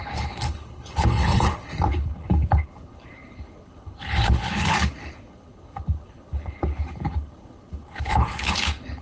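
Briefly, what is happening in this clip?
Chef's knife dicing raw carrots on a wooden cutting board.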